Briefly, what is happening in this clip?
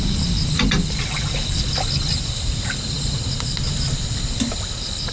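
Night insects (crickets) chirping steadily.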